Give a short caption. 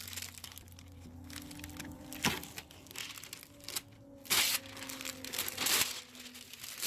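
Masking tape being peeled off freshly painted truck bodywork and the tape and masking paper crumpled: irregular tearing and crinkling with sharp clicks.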